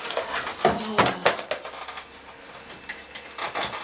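Papers and folders handled hurriedly on a desk: rustling and rubbing, with a few sharp knocks about a second in and a couple more near the end.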